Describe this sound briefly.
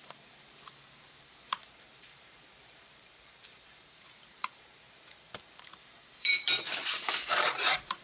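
A metal spoon clinking and scraping against an aluminum plate while a salt mixture is spooned onto it: scattered single clinks.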